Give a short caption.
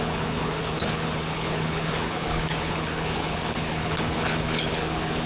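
About ten sharp, light metallic clicks and clinks, spaced irregularly, from hand tools (a T-handle tap wrench and drill bits) being handled against a steel milling-machine vise, over a steady low hum.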